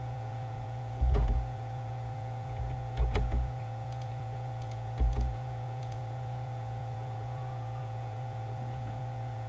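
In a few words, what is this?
computer keyboard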